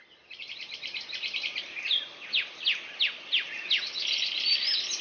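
Songbirds singing: a fast chittering trill, then a run of quick falling whistles at about three a second, then warbling notes.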